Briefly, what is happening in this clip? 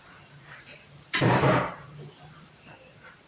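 Small kitchen cups and utensils knocking on a wooden countertop and the rim of a plastic mixing bowl. A light click comes first.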